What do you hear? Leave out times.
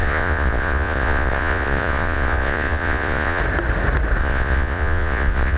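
Rushing white water below a river weir, heard from a camera on a kayak's bow, with four louder surges as the foaming water breaks over the camera.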